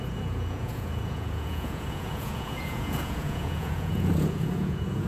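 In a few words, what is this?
engine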